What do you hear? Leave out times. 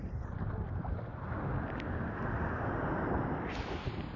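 Shallow ocean surf washing and churning around a camera held at the waterline.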